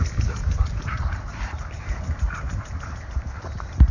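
Dogs panting and scuffling about at play, with a steady low rumble underneath.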